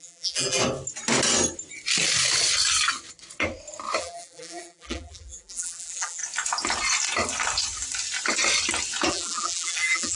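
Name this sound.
frying oil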